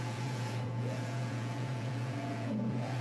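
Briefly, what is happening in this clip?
Large-format printer with an XP600/DX11 printhead printing.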